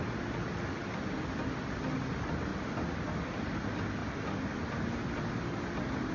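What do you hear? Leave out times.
Stream water rushing over boulders and through a rocky chute, a loud, steady rush of white water.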